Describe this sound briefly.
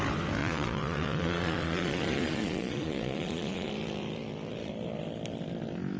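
Several motocross dirt bikes running on a dirt track, their engines revving up and down and overlapping as the riders pass.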